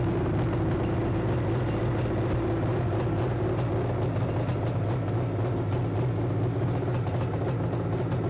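Freshly rebuilt 1976 Suzuki GT750A's liquid-cooled two-stroke three-cylinder engine idling steadily through aftermarket Higgspeed exhausts.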